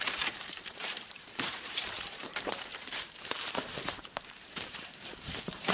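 Footsteps crunching through dry leaf litter and brush, with an irregular run of crackles and rustles from leaves and twigs underfoot and branches brushing past.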